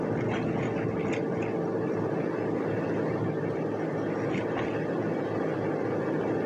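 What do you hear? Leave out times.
Steady engine and road noise of a car driving, heard from inside the cabin, holding an even level with a faint constant hum.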